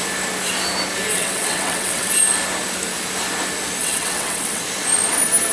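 Plastic extrusion line machinery running: a steady low hum under a constant noisy rumble, with short high-pitched squeals every second or two.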